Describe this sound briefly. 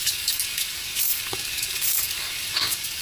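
Aerosol spray paint can hissing in a steady stream, with a few brief louder spurts.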